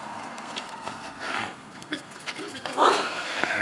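German Shepherd puppy running up to the camera and bumping into it about three seconds in: loud rubbing and knocking on the microphone, mixed with the puppy's own sounds.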